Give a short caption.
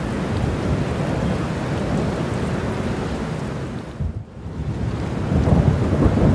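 Steady heavy rain hiss with four low rolls of thunder.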